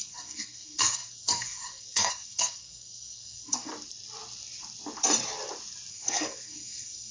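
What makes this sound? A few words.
spatula stirring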